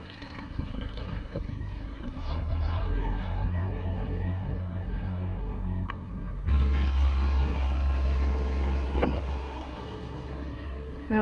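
Small outboard motor on an inflatable dinghy running steadily under way, pushing the boat along so its one-way Venturi bailer valve sucks out the rainwater it is full of. The hum comes in about two and a half seconds in and gets abruptly louder about six and a half seconds in.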